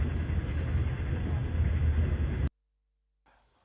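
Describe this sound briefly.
Passenger train running, heard from inside the carriage as a steady low rumble through a phone's microphone.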